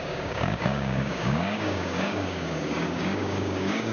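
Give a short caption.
Off-road competition 4x4's engine revved hard in repeated surges.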